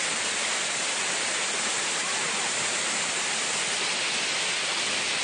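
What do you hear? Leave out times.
Water cascading down a stepped rock waterfall: a loud, steady rush of falling and splashing water.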